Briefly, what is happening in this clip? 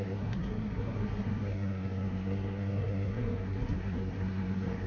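New Holland backhoe's diesel engine running steadily while it digs a trench and swings to dump, heard from the cab.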